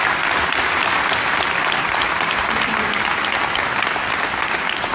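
Audience applauding: dense, steady clapping from a large seated crowd in a hall.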